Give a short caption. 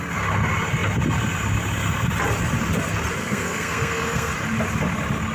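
JCB backhoe loader's diesel engine running steadily as the machine moves across the field.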